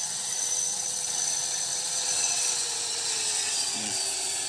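Electric power tool running with a steady whine that sinks slightly in pitch near the end.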